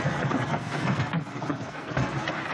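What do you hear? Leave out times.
Automatic car wash heard from inside a Jeep's cabin: water spraying and washing equipment beating on the body and glass in a steady rushing patter, with a couple of sharp thumps.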